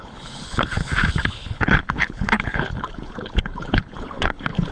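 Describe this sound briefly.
Scuba diver breathing through a regulator underwater.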